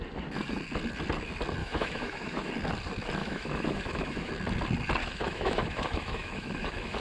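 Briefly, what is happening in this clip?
Mountain bike ridden over a rough dirt and stone trail: a continuous rattle of tyres and frame over the ground, full of small knocks and clatters.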